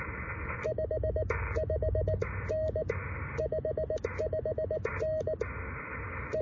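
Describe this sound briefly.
Morse code (CW) keyed on a Vibroplex brass paddle, heard as the SGC SG-2020 transceiver's steady-pitched sidetone, with the receiver hiss muting under each character.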